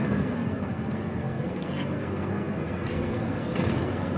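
HGV lorry's diesel engine running steadily under way, heard from inside the cab, with a low engine drone and road noise.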